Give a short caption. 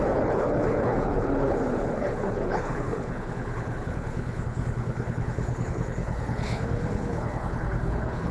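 Zero SR electric motorcycle riding slowly between lines of queued cars: a steady low rumble of road and traffic noise, with a faint whine that glides up and down a few times.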